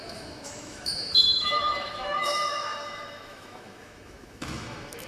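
Indoor basketball game on a hardwood court with a ball bouncing. About one and a half seconds in, a steady high tone is held for about a second and a half as play is halted.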